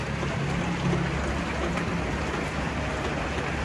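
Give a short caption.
Steady rain falling on the shelter roof, an even hiss with faint scattered drip ticks, over a steady low hum.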